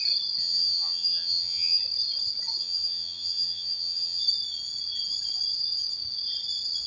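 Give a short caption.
A chorus of night insects, crickets or katydids, trilling steadily in several high-pitched layers, with short rising chirps scattered through it.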